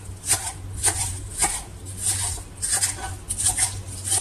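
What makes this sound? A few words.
knife chopping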